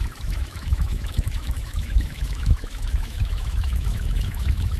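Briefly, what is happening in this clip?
Shallow stream trickling over stones, with uneven low gusts of wind rumbling on the microphone.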